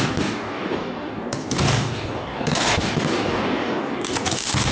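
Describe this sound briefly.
Professional display fireworks: shells launching from mortars and bursting in a rapid, overlapping barrage of sharp bangs and cracks.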